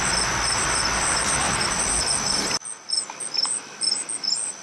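Crickets chirping in an even rhythm, several short high chirps a second, over a faint steady high whine and a low hiss that drops away suddenly about two and a half seconds in.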